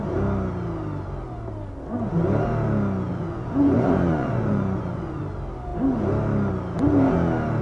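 Supercharged 3.5-litre V6 of a Toyota Crown Athlete +M, fitted with a TOM'S supercharger, blipped at standstill: about five throttle blips, each rising in pitch and dropping back, with the supercharger's whine heard on top of the engine.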